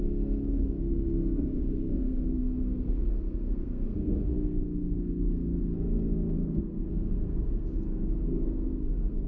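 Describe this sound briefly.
2015 Mustang GT's 5.0-litre V8 under hard track driving, heard from inside the cabin: the engine note repeatedly climbs and falls with throttle and gear changes, over a steady low rumble.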